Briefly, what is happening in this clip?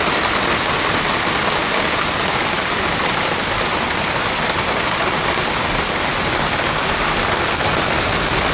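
Heavy rain falling steadily, with scattered sharp ticks of nearby drops.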